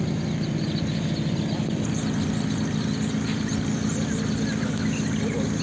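An engine running steadily, with a single sharp click about two seconds in.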